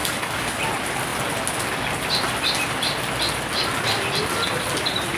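Steady rain falling on garden foliage and wet ground. Over the second half a bird chirps repeatedly, a quick run of short high notes at about three a second.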